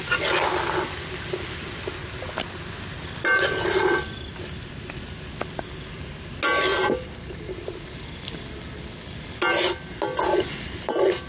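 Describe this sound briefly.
Metal spatula scraping and clinking against a metal wok as cooked taro stolons are stirred and scooped out.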